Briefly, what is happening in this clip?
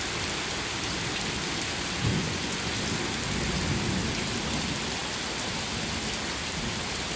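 Steady rain falling on pavement, with low rumbles of thunder swelling a few times.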